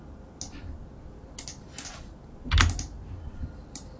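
Computer keyboard typing: about half a dozen separate key presses, the strongest a little under three seconds in with a dull low thump.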